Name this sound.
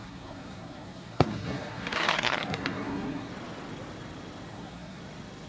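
firework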